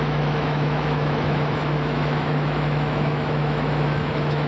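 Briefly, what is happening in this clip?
Cruise boat's engine running with a steady drone over wind and rushing water from the wake.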